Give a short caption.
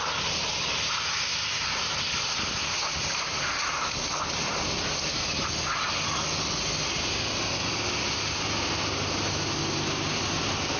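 Pressure washer spraying water onto asphalt: a loud, steady hiss over a low engine hum.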